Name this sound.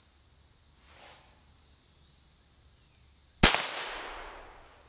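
pistol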